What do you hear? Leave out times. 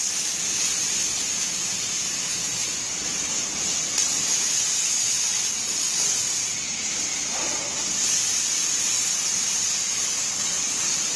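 Robotic arc welder's arc hissing and crackling steadily as it welds a steel grid frame, dropping out briefly now and then between welds.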